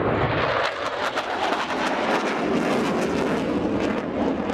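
Loud, steady jet noise from a Panavia Tornado fast jet flying past, a broad rushing sound with a crackling edge.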